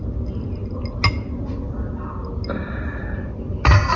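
A metal ladle clinking against the dishes as flan custard is ladled into ceramic ramekins. There is a light clink about a second in and a louder clatter near the end that rings on briefly.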